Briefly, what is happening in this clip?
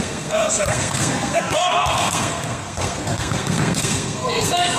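Volleyballs being struck and bouncing on a hardwood gym floor, a scatter of sharp thuds from several drills at once, under the overlapping voices and calls of many players in a large gym.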